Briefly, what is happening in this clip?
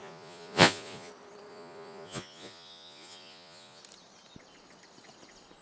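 Open-campfire cooking.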